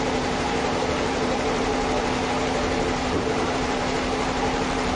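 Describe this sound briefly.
Sawmill machinery running steadily: a constant drone of even pitch that does not rise or fall, with a few faint knocks.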